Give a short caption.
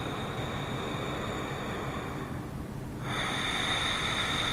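Ujjayi breathing.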